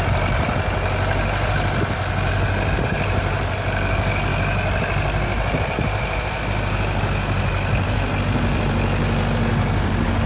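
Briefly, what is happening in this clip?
Kubota tractor's diesel engine running steadily under load while its side-mounted boom mower cuts grass, a constant low hum with a steady higher whine over it.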